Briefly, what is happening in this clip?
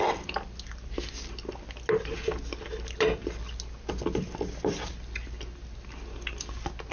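Close-miked eating sounds: a person chewing ice cream, with wet mouth smacks, lip sounds and soft crunches of cookie crumbs and crunchy chocolate coating, coming irregularly. A steady low hum runs underneath.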